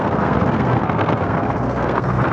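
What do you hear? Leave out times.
Wind buffeting the microphone and water rushing and splashing as the bow of a loaded wooden boat pushes through choppy sea, over the steady hum of its Mitsubishi 4D31 four-cylinder diesel inboard engine.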